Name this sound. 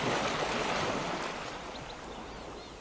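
ocean waves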